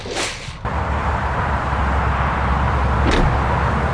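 A steady low rumbling background noise sets in about a second in, with one sharp click or knock a little after three seconds in.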